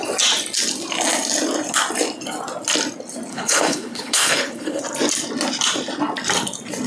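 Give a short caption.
Eating crispy fried chicken: crunching of the fried breading and chewing, as a dense run of small crackles and clicks.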